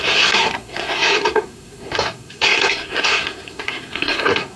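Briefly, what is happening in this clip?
Cardboard box and clear plastic tray being handled and pulled apart.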